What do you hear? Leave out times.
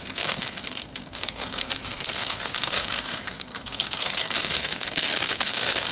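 Clear plastic heat-shrink film crinkling and rustling as a remote control is worked into the bag.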